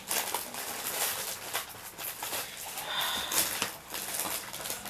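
Rustling and crinkling of packaging and small items being handled, with irregular light crackles and soft knocks.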